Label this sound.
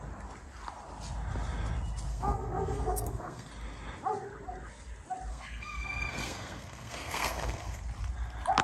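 dog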